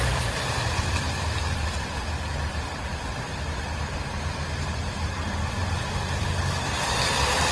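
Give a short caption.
A motor vehicle engine running steadily at idle.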